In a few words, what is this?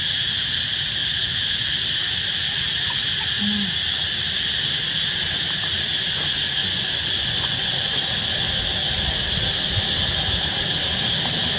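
insects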